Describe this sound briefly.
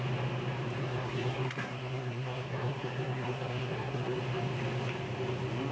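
Steady background noise of a commercial kitchen: a constant low hum under an even hiss.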